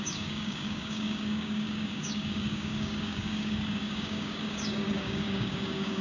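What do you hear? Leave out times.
Engine of a motorized crop sprayer running steadily in a rice paddy.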